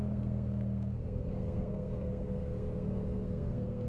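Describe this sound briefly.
Yamaha R7 motorcycle with a TOCE full-system exhaust running loudly.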